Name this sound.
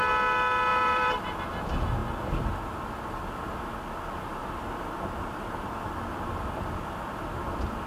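car horn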